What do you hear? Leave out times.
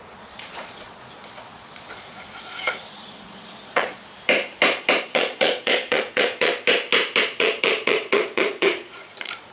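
Hand tools working on the engine's connecting-rod bolts: a single metallic click.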